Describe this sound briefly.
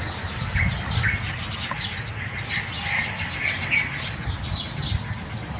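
A flock of sparrows, likely Eurasian tree sparrows, chirping steadily at a dusk roost, many short overlapping chirps.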